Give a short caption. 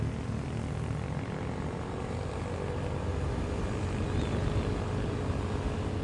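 Motorcycle engine running at a steady low drone while riding, with wind rushing over the microphone.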